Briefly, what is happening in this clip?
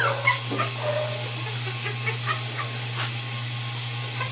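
Young puppies whimpering and squeaking.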